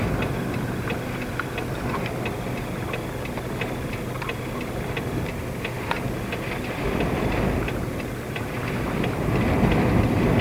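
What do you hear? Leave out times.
Steady rumble of wind and a running vehicle heard from inside the cab, with a constant low hum and faint scattered ticks.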